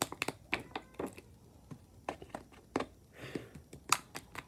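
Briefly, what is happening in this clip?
Thin plastic water bottle crackling and clicking as it is handled and its screw cap is twisted off.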